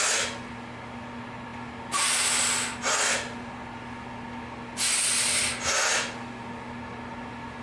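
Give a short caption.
A man breathing hard through repeated resistance band bicep curls.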